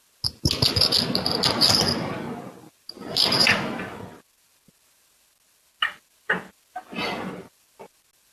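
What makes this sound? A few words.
clicking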